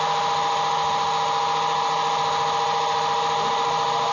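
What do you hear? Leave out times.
Vertical milling machine running steadily, its cutter cutting into a steel workpiece, with a steady whine that holds the same pitch throughout.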